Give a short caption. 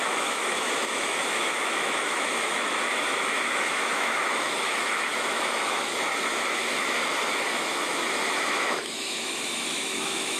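Electric welding arc running steadily while tack welds are laid on the lamp's metal base.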